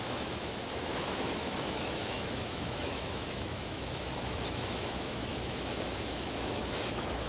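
Steady rushing noise with a low hum beneath it and no distinct events.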